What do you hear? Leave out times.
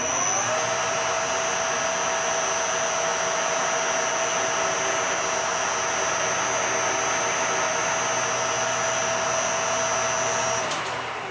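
Metal lathe starting up.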